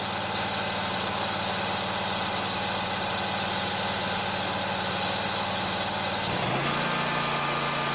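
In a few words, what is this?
mower engine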